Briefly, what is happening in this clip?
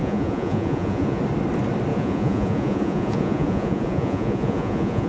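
Cabin noise of an Airbus A319 on approach, heard from a seat over the wing: a loud, steady rush of engine and airflow with a faint, even hum.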